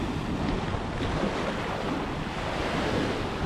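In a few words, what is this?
ocean waves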